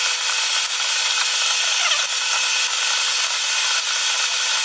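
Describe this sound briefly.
Table saw running and cutting wood on a crosscut sled.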